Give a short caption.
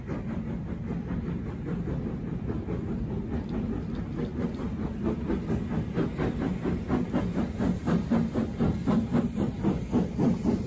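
Steam locomotive, L&YR 0-6-0 No. 52322, working hard up a 1 in 36 gradient with a train of coaches, its exhaust beating in a fast, steady rhythm.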